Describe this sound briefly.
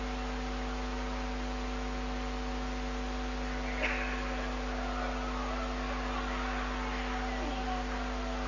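Steady electrical mains hum from the microphone and sound system.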